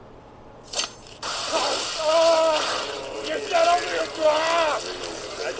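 Blood spurting from a cut artery: a sharp click, then a sudden, steady spraying gush of liquid starting about a second in. A person cries out in drawn-out vowels over it.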